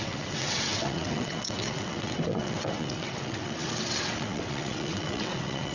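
A kitchen knife cutting and scraping through a grouper's head and collar on a plastic cutting board, with two sharp knocks about two and a half seconds in, over a steady background hum.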